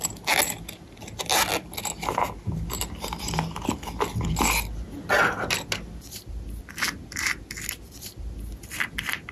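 Small plastic makeup cases and pots being handled and opened by hand: irregular clicks, taps and short scrapes of plastic lids and cases.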